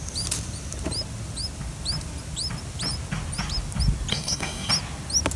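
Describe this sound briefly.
Bulbul nestlings begging in the nest.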